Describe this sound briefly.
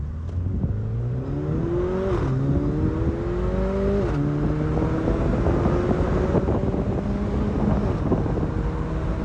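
Car engine heard from inside the cabin, accelerating hard.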